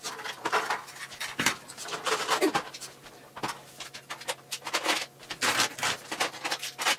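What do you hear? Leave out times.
Irregular clicks, light knocks and rustles of small makeup items, acrylic organizers and a makeup bag being picked up and moved off a mirrored vanity tabletop.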